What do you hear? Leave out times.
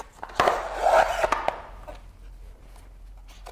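Kayak skin fabric rustling and scraping as it is handled and hand-stitched at the bow, with thread being drawn through the cloth.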